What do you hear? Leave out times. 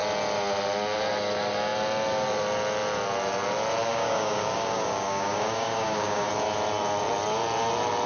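Large two-stroke chainsaw at full throttle ripping lengthwise through a huge bengkirai hardwood log, its engine pitch wavering up and down as the chain loads and frees in the cut.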